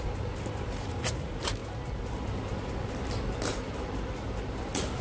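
A taped cardboard shipping box being handled and opened by hand: four sharp clicks and crackles of cardboard and packing tape, over a steady low hum.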